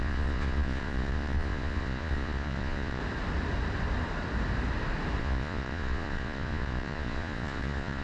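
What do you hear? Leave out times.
Steady low rumbling outdoor ambience, with wind buffeting the microphone in uneven gusts.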